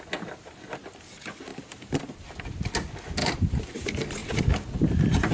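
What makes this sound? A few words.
electrical connector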